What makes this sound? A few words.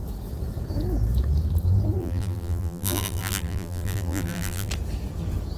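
pigeon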